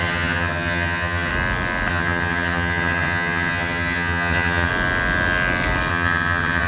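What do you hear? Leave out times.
Cordless electric dog grooming clippers running steadily while shaving a standard poodle's face, an even motor hum that does not change.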